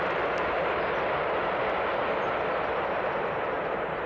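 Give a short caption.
Airbus A330 airliner's jet engines during the landing roll just after touchdown.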